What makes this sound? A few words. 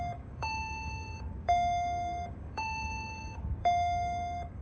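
warning bell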